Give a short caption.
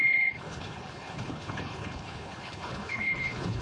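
Catamaran helm engine panel beeping.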